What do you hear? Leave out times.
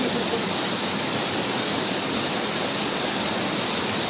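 Waterfall pouring over a rock face onto rock and into a shallow pool: a steady, even noise of falling water.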